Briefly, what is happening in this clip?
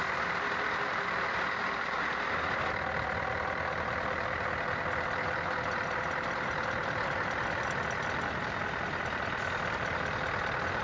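Scania R164 480 truck's diesel V8 idling steadily, first inside an enclosed hall.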